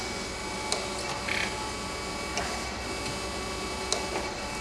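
Kent KGS-250-AHD hydraulic surface grinder running steadily in its automatic surface-grinding cycle: spindle motor and hydraulic drive humming as the table traverses and the saddle crossfeeds, with a few light clicks along the way. The machine is in nice condition, which the seller hears as very quiet.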